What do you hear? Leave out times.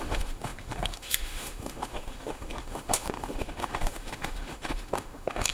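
A person chewing boiled dumplings: wet mouth smacks and clicks of chewing, repeated irregularly throughout.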